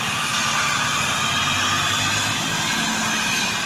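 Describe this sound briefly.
Tadano truck-mounted crane's engine running as the crane drives by, with a high whistling whine over the engine noise that sounds like an airplane.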